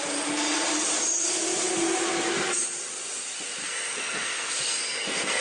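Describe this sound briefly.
A JR East 205 series 5000-subseries electric commuter train pulling into the station.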